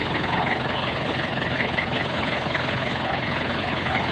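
A vehicle engine running steadily at idle, an even rumble with no clear changes.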